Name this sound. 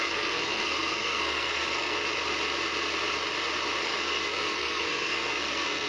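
blender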